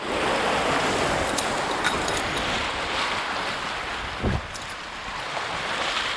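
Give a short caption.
Fast river current rushing around a canoe, with wind on the microphone and a few short knocks.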